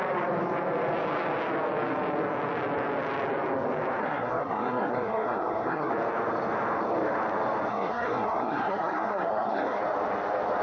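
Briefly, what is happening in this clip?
CF-188 Hornet (CF-18) fighter's twin jet engines running in afterburner during a fly-past: a loud, continuous roar.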